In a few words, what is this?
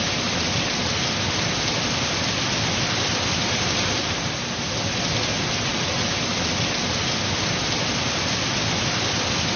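rain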